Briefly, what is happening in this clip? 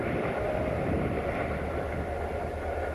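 CFR class 64 'Jimmy' diesel locomotive running as it hauls a passenger train away, a steady engine rumble mixed with wheel and rail noise.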